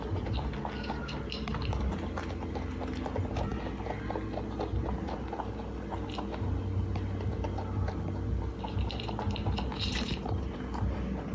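Two rabbits crunching and chewing dry hay and pressed grass sticks from a bowl, heard close up as a rapid, uneven run of small crisp bites. It cuts off suddenly near the end.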